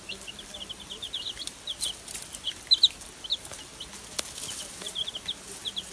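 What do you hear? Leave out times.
Six-day-old chicks peeping.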